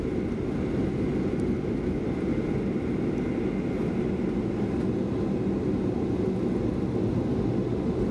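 Steady low rumble inside the cabin of a Boeing 737-800 airliner taxiing after landing.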